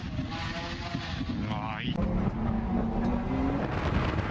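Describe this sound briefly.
Drift cars sliding through corners.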